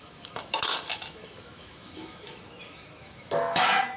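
A steel spoon knocking against a stainless steel mixing bowl: a few sharp clinks about a second in, then a louder clang near the end that rings on briefly.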